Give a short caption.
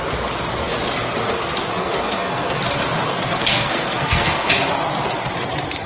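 LGB G-scale model train running on its track, wheels clicking and rattling over the rails.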